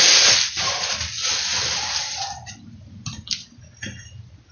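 Plastic wrapping rustling and crinkling as it is pulled off a folding laptop table's tray. It is loudest at the start and fades out after about two and a half seconds, then come a few light clicks and taps as the tray is handled.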